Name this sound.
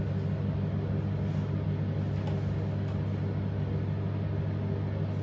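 water tap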